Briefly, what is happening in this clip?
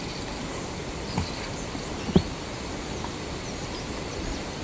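Steady high-pitched drone of rainforest insects with a few faint chirps, under irregular footsteps crunching on leaf litter and roots.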